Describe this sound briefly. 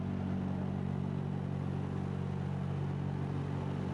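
Mobile wood chipper's 75 hp diesel engine running steadily.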